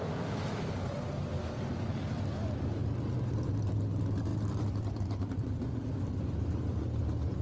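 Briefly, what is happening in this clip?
Pavement winged sprint cars racing on an oval, their V8 engines revving up and down in pitch as the cars pass through the corners and down the straights.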